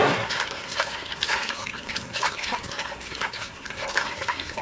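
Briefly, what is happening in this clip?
Water splashing at a drinking pool.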